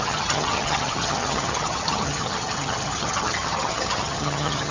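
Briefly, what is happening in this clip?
Water trickling and splashing steadily from a tiered marble fountain, falling from basin to basin.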